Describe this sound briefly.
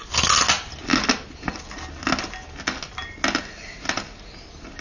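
Close-miked crunchy chewing of puffed crackers.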